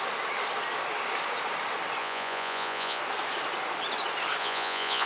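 Birds chirping over a steady outdoor hiss, the calls coming more often in the second half.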